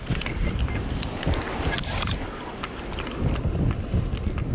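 Wind buffeting the microphone, with irregular metallic clicks and rattles from a conventional fishing reel and rod being carried along.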